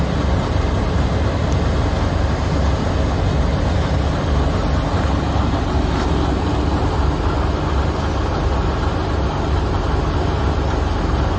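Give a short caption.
Steady low rumble from a stopped freight train, typical of its diesel locomotives idling.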